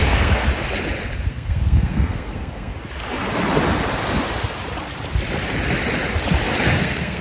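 Sea waves breaking and washing up a sandy beach. The hiss of the wash swells and fades three times, about every three seconds, over a low steady rumble of surf.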